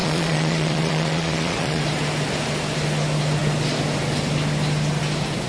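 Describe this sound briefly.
Cooling tower running: a steady rush of water falling through the tower over a constant low machine hum from its fan and pumps.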